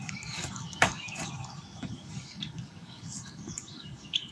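Birds chirping faintly in the background, with scattered small clicks and one sharp click about a second in.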